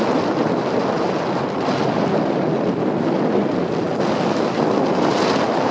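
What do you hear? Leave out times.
Steady wind rush buffeting the microphone on a moving moped, an even noise with no distinct engine note standing out.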